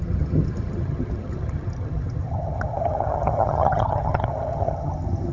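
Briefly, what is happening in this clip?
Underwater ambience in shallow surf picked up by a submerged camera.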